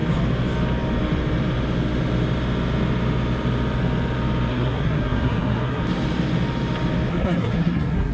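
Volvo EC60E mini excavator's diesel engine and hydraulics running steadily as the arm and rotating link work a concrete block into place. About eight seconds in, the note falls and settles to a lower, steadier, slightly quieter run.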